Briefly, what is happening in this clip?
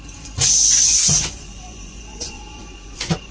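A few clicks and knocks from the fittings of a train's toilet cubicle.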